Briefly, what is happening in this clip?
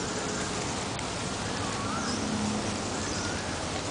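A bird calling in woodland.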